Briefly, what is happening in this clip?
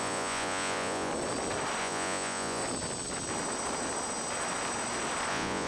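An FPV drone's electric motors and propellers running steadily, heard through the drone's own onboard camera, with a thin high whine throughout.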